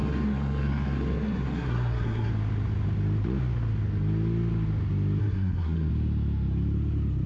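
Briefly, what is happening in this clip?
Arctic Cat 1100 Turbo snowmobile's three-cylinder four-stroke engine, fitted with an MBRP exhaust, running at a steady high speed.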